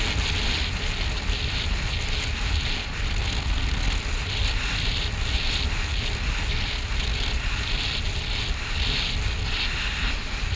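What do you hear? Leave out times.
Wind buffeting the microphone of a bike-mounted camera on a fast road-bike descent: a loud, steady rush with a heavy low rumble.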